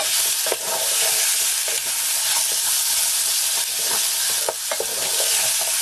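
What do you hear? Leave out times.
Diced onion, carrot and bacon sizzling in bacon fat in a Trangia pan, with a wooden spoon stirring them round and making frequent short scrapes and knocks against the pan.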